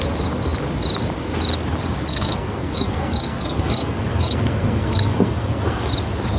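A cricket chirping: short, high chirps about twice a second that die away about five seconds in, over a low rumble.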